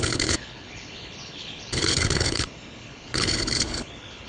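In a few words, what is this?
electric motor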